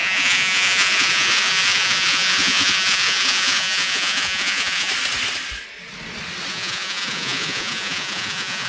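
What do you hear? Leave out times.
H0 scale model freight wagons rolling over the track: a steady rolling rush of metal wheels on rail.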